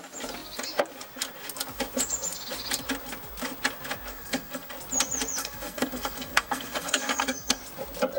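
Hand ratchet with a socket clicking in quick runs while the battery hold-down fasteners are undone.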